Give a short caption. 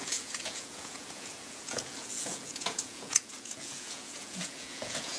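Scattered light taps and rustles of trading cards and foil packs being handled and set down on a wooden table, a few separate clicks with faint rustling between them.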